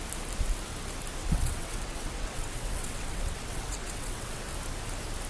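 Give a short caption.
Steady hiss picked up by a trail camera's microphone.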